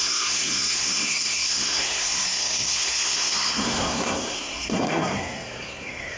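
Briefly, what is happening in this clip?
Angle grinder running against a steel tube, cleaning slag and spatter off a fresh flux-core weld.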